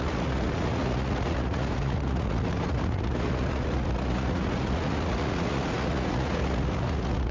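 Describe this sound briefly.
Heavy wind buffeting the camera microphone at the open window of a car driving at speed, a continuous loud rumbling rush.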